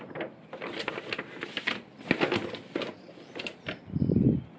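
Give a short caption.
Large sketchbook pages being turned by hand.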